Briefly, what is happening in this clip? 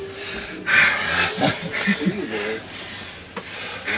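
Men grunting and breathing hard as they strain against each other in an arm-wrestling pull, with short wordless bursts of voice scattered through.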